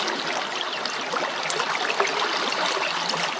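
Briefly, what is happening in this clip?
Shallow creek water running steadily over a stony riffle.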